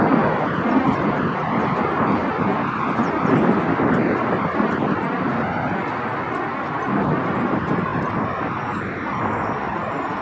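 Union Pacific diesel-electric freight locomotive running steadily as it slowly leads a train of boxcars, with the rumble of the engine and rolling wheels.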